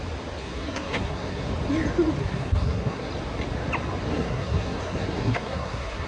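Steady background noise with a few faint, short chirps and clicks scattered through it, and a soft low thump about two and a half seconds in.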